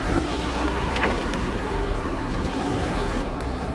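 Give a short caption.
Car and road traffic noise: a steady rumble of running vehicles with a few faint knocks.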